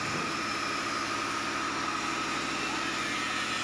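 An electric power-tool motor running steadily on a woodworking site: a constant high whine over an even hiss, with no change in speed.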